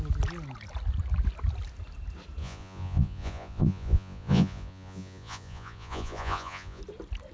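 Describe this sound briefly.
Wooden paddle working a small wooden boat through the water: swishing strokes and splashes.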